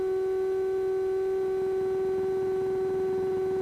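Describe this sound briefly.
A steady electrical whine at one pitch with overtones.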